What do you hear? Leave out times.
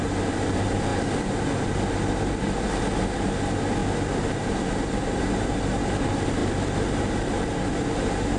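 Cessna 172R's four-cylinder Lycoming engine and propeller droning steadily in flight.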